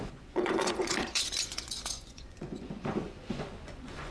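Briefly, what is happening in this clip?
A bunch of keys jangling.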